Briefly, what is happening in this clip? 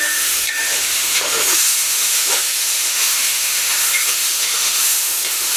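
Meat and chopped tomatoes frying in a metal pot over a wood fire, with a spoon scraping and clinking against the pot as they are stirred.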